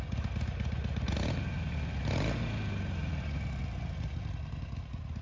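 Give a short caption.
Harley-Davidson Sportster XLH 883's air-cooled V-twin engine idling steadily.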